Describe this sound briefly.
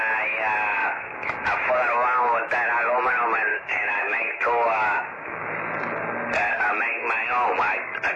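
A man's voice received over a CB radio on lower sideband, coming through the radio's speaker as thin, narrow-band speech with no bass or upper treble. He talks continuously, with only short pauses.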